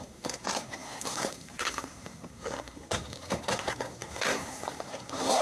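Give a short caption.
A cardboard toy box being opened by hand: flaps and inserts pulled apart, with crinkling and rustling packaging and scattered clicks and taps.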